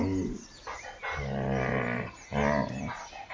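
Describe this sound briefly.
Brown bears growling and roaring over and over as they wrestle. The calls are short and deep.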